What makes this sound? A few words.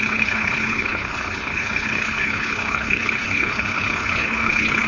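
ATV engine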